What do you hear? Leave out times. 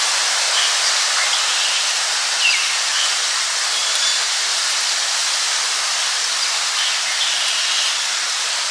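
Outdoor woodland ambience.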